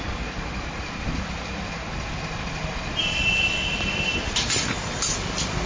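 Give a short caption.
An electric chop saw's blade cutting through an aluminium window profile.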